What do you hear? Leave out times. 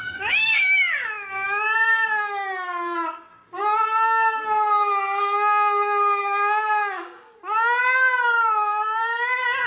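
Domestic cats yowling at each other in a territorial standoff.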